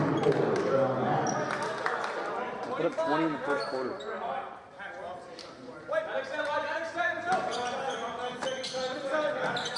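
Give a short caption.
Basketball game in a gymnasium: a ball bouncing on the hardwood court, over indistinct voices of players and spectators echoing around the large hall.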